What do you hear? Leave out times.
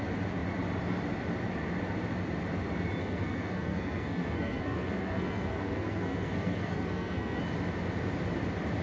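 Steady rumble and hum of a railway station platform, an even noise with a low drone that does not change.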